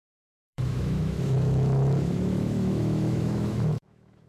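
A motor vehicle engine running loud and close, starting abruptly about a second in. It cuts off suddenly near the end, leaving faint street traffic noise.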